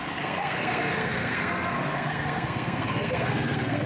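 Massey Ferguson 240 tractor's three-cylinder diesel engine idling steadily, getting louder near the end as the engine side comes close.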